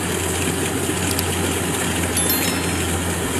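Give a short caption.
Kubota rice combine harvester running steadily as it cuts lodged rice, its engine giving a constant low drone.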